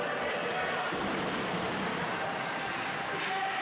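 Steady ice-rink noise during a hockey game, with faint indistinct voices and no distinct impacts.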